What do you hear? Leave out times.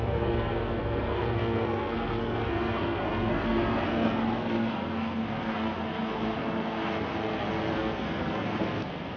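U.S. Marine Corps attack helicopters passing overhead in formation: a steady drone of rotors and turbine engines, changing in character at edit cuts. In the last part a nearer AH-1Z Viper's rotor beats in a steady low pulse.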